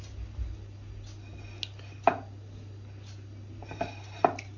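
A ceramic plate shifted on a countertop, giving a few light knocks. The two loudest come about two and four seconds in, over a steady low hum.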